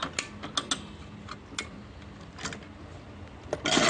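Small hand-cranked cable winch and its metal fittings being handled: scattered irregular metallic clicks and ticks, with a louder rattle near the end, as the strap tension is let off.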